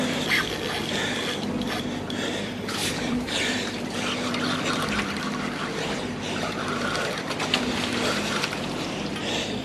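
Steady drone of a boat's engine with wind and water noise, under the on-and-off whir of a spinning reel being cranked against a hooked giant trevally.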